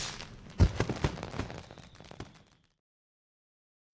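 Fireworks bursting and crackling: a loud bang about a second in, then a run of smaller pops and crackles that fade out by about three seconds in.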